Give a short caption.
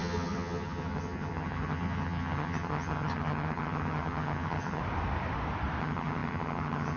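A vehicle passing.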